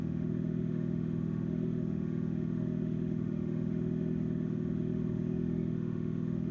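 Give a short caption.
A 2000 Ford Focus LX's four-cylinder engine idling with no muffler, a loud, steady exhaust drone close under the car, still warming after a cold start.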